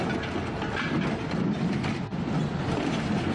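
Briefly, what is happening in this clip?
Heavy machinery running.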